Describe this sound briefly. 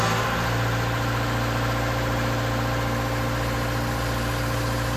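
Diesel engines of a Schwing trailer concrete line pump and a ready-mix mixer truck running, a steady drone.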